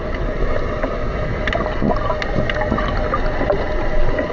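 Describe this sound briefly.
Muffled underwater ambience heard through a waterproof camera housing.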